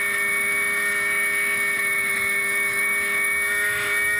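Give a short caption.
Lawn tractor engine with a tall upright exhaust stack, running fast and steady while the tractor drives over snow.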